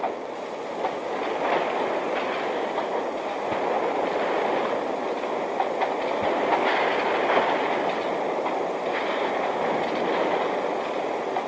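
Steady mechanical clatter of bakery dough-handling machinery, conveyors and dough-shaping rollers running continuously with a rattling, train-like rhythm.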